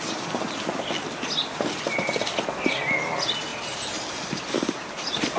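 Knees, hands and bodies shuffling and knocking on foam mats, with cotton gi rustling, as two people grapple on their knees, and a louder thump near the end as one is taken down onto the mat. Birds chirp faintly in the background.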